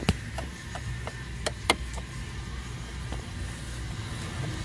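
A few sharp clicks and taps, the loudest about a quarter second and two seconds in, as a screwdriver works a Phillips screw out of the plastic dashboard around the instrument cluster, over a steady low hum.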